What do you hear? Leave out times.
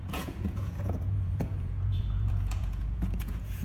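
Packaging being handled and opened by hand: crinkling, tearing and scraping, with irregular sharp clicks and knocks.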